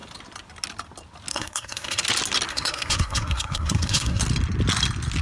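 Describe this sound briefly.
Golf clubs rattling and clattering together in a carry bag slung on the back of a running golfer, in quick irregular knocks, with a low rumble underneath.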